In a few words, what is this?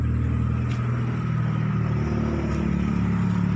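car engine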